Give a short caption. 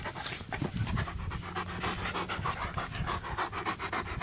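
German Shepherd panting close up, quick and even, mouth open and tongue out.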